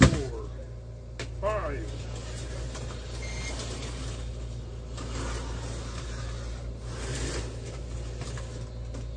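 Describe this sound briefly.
Tyco 440 X2 HO-scale slot cars running laps around a plastic track, their small electric motors whirring steadily over a low hum.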